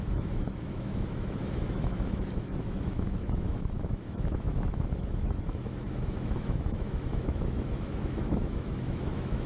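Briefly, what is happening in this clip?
An engine running steadily, with heavy wind noise on the microphone.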